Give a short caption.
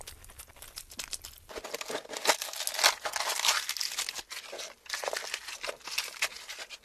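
Close-miked mouth sounds of eating luchi (soft deep-fried flatbread) with dum aloo potato curry: a dense run of wet chewing, biting and lip smacks.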